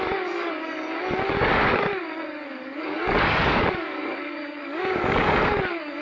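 FPV quadcopter's motors and propellers whining, the pitch rising and falling with throttle. Three times, about two seconds apart, it swells into a louder rushing surge as the pitch climbs.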